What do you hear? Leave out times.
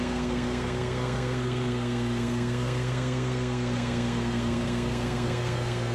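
Hustler Super S stand-on mower's engine running steadily at full throttle while mowing, its pitch dipping slightly a couple of times.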